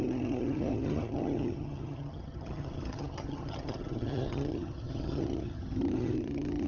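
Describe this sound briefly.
Dirt bike engine heard from the bike itself, repeatedly revving up and easing off with the throttle and gear changes, with short knocks and rattles from the bike over the rough trail.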